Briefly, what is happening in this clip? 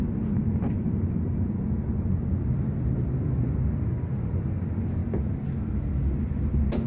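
Newly installed American Standard 120,000 BTU gas furnace running with its heat on: a steady low hum.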